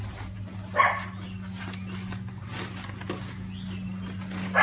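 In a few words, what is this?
animal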